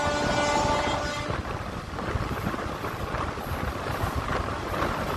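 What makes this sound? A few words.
train horn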